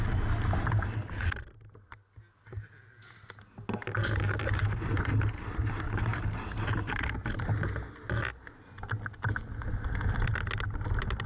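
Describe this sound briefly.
Mountain bike rolling down a rocky gravel track: a steady rumble and clatter of tyres on loose stones with the bike and its mount rattling, and wind on the microphone.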